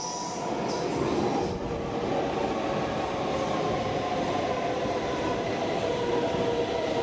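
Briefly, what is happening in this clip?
Metro train pulling into the underground station.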